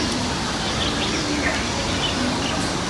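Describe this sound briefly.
Small birds chirping in short, scattered calls over a steady background noise, with faint distant voices.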